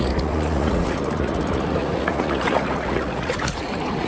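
River water rushing and lapping right at the microphone, with small splashes scattered through, and a low wind rumble in the first second or so.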